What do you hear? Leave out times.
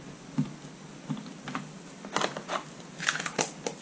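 A plastic-cased StazOn ink pad dabbed again and again onto a stamp on a stamping platform to ink it.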